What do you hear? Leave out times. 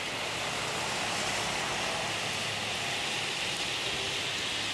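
Cars and minibuses passing on a rain-soaked road: tyres hissing through the wet asphalt, swelling and fading several times as each vehicle goes by, over heavy rain.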